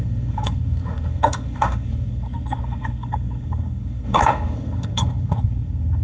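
Soldering iron tip clicking and scraping against a power transistor's thick legs on a circuit board as they are pried straight: scattered small ticks, with one louder scrape a little past the middle, over a faint low hum.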